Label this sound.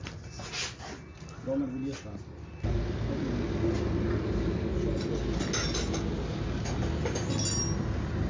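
hand tools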